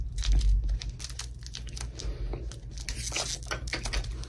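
Candy-bar wrapper crinkling and crackling in irregular bursts as hands pull and twist at it, trying and failing to tear it open. The loudest crackling comes about three and a half seconds in.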